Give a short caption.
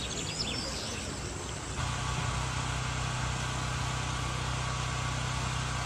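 Outdoor ambience: birds chirping in short repeated phrases over a steady wash of background noise.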